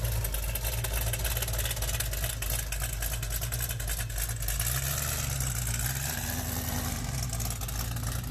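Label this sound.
car exhaust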